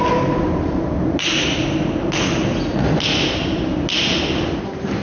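A held sung note fading out, then about five sharp taps or knocks at uneven intervals, each ringing briefly in a large, bare, echoing room.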